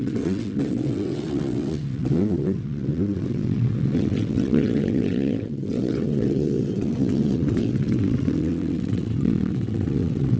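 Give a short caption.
Several sidecarcross outfits racing on a dirt motocross track, their engines revving up and down continuously.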